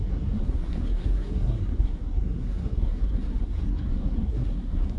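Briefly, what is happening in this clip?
Airbus A330-900neo's Rolls-Royce Trent 7000 turbofans spooling up for takeoff, heard inside the cabin.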